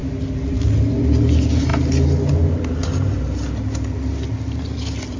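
Soft crackle of clear plastic wrapping and trading cards sliding against each other as gloved hands handle a stack of cards: many light scattered ticks over a low rumble of handling noise.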